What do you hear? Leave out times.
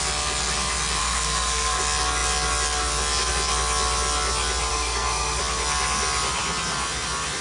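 Corded electric pet-grooming clippers running steadily as they cut through a dog's coat.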